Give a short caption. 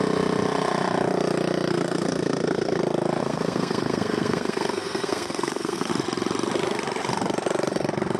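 Honda CT90's small single-cylinder four-stroke engine running close to the microphone as the bike is ridden slowly over gravel, with the engine speed rising and falling.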